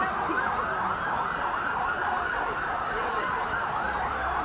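Police vehicle sirens yelping, fast repeated rising-and-falling wails with more than one siren overlapping, steady and loud.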